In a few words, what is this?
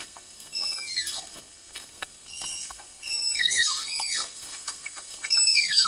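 animal call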